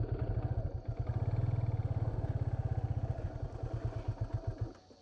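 Yamaha FZ25's freshly rebuilt 249 cc single-cylinder engine running at low speed with a steady, rapid exhaust beat as the bike rolls slowly over dirt, then stopping abruptly near the end.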